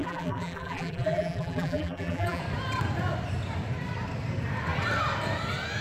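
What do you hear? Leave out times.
Gym noise from a youth basketball game: a basketball bouncing on a hardwood court, with players' and spectators' voices echoing in a large hall.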